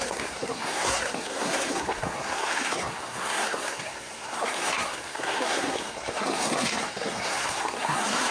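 Footsteps wading across a shallow, rocky creek: shoes splashing through flowing water in repeated steps, with the stream running throughout.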